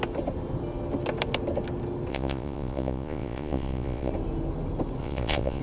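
Car cabin sound while driving on a wet road in rain: a steady low hum of engine and tyres, with a few irregular sharp ticks and taps.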